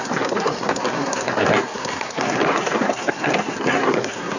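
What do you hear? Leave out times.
Golf cart driving along: a steady crackling, rattling noise of tyres and wind, with scattered knocks.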